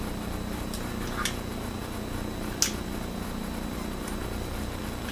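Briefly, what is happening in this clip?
Scattered light clicks and clacks, about five, from an Army Armament R29 airsoft 1911 pistol, a metal gas-blowback replica, being field-stripped by hand: the slide stop pushed out and the slide worked on the frame.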